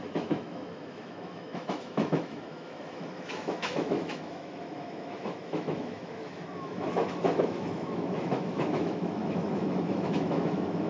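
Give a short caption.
Running sound heard from inside a JR Kyushu 303 series electric train car.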